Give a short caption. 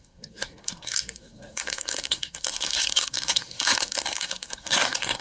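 Foil wrapper of a Magic: The Gathering booster pack being crinkled and torn open.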